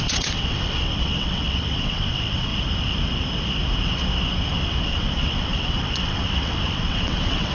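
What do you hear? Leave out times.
Steady night-time insect chirring, crickets, as a constant high drone.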